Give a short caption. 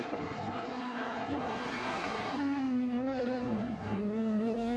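Volkswagen Polo GTI R5 rally car's turbocharged four-cylinder engine driven hard through corners, revs climbing and dropping again and again with gear changes and lifts off the throttle.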